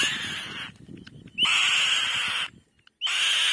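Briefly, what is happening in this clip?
Black-winged kites calling at the nest.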